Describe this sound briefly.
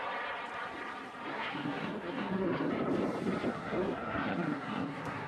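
Radio-controlled model jet flying past overhead.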